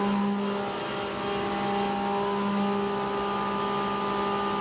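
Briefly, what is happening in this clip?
CNC milling machine cutting a pocket with an end mill on a traditional racetrack toolpath. A steady, loud pitched tone from the spindle and cutter sits over an even hiss from the chip and coolant spray.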